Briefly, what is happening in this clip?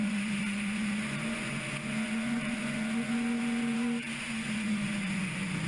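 Onboard sound of a motor vehicle's engine under way at speed.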